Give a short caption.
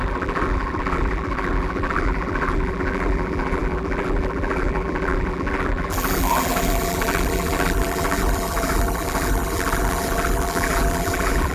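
Tractor engine idling with an even beat.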